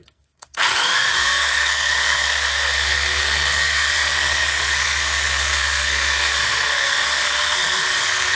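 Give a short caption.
Electric drill running steadily with a steady whine as it drills out a rivet holding a stroller's plastic folding-handle hinge.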